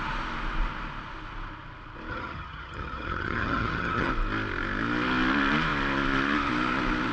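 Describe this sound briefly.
Stock 2014 Honda CRF450's single-cylinder four-stroke engine revving up and down with the throttle through a motocross lap, heard from a helmet mount with steady wind rush.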